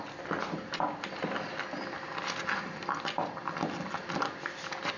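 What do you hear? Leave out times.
A wooden spoon stirring thick, bubbling maize-meal porridge (sadza) in a metal pot: irregular knocks of the spoon against the pot and soft plops.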